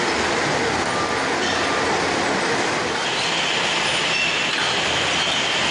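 Roller conveyor line running steadily, with plastic crates moving over the metal rollers. A higher hiss joins about three seconds in.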